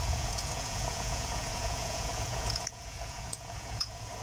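Badusha dough balls deep-frying in hot oil: a steady sizzling hiss that turns quieter about three seconds in. A few sharp clicks come in the last second and a half.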